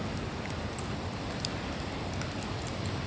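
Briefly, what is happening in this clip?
Wood campfire crackling.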